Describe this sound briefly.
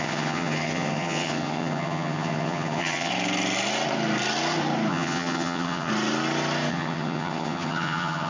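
Lifted Chevrolet pickup on tractor tires, its 350 V8 engine revving hard.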